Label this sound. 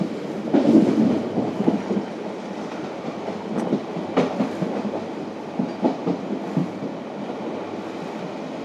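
train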